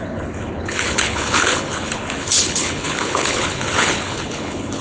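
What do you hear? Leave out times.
Plastic courier mailer bag crinkling and rustling in irregular bursts as it is slit with a utility knife and pulled open.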